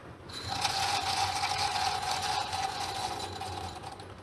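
Fried boondi poured from a small bowl into a bowl of yogurt, giving a continuous hiss with a steady ringing tone under it. The sound starts about half a second in and stops near the end, lasting about three and a half seconds.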